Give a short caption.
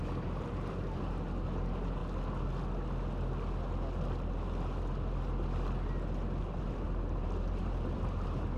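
Motor of an open canal tour boat running at a steady cruising speed, a constant low hum, with water washing along the hull and some wind on the microphone.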